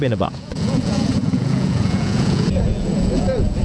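Busy wholesale vegetable market: a steady engine rumble from a vehicle, with many people talking indistinctly over it.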